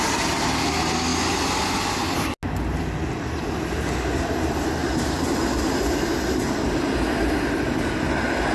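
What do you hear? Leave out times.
City transit bus engine running at the curb.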